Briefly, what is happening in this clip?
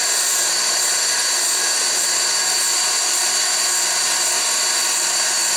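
A few light metal clicks from handling the drill holder.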